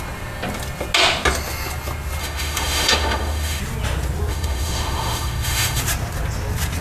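A few sharp knocks and clicks, the loudest about a second in, as the timing chain cover is worked and pried off the front of a Chevrolet 327 small-block V8. A low steady hum runs underneath.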